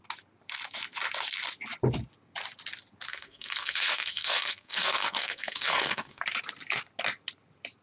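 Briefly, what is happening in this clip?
Trading-card box packaging and the pack wrapper inside being torn open and crumpled by hand, in irregular bursts of ripping and crinkling.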